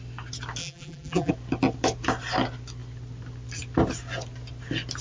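A sheet of paper being handled and creased by hand: faint, scattered crinkles and scrapes, with one sharper tap about four seconds in.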